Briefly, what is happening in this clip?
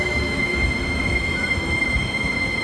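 EF65 electric freight locomotive standing with its equipment running: a steady high-pitched whine with overtones over a low rumble.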